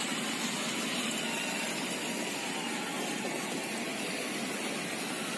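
Steady, even rumble of vehicle engines and traffic, with no distinct events standing out.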